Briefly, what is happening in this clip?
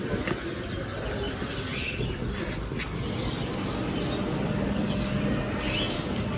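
Charcoal fire burning with open flames in a metal barbecue grill: irregular crackles and pops over a steady hiss.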